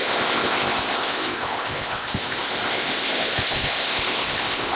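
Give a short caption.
Small sea waves washing against a rocky shore.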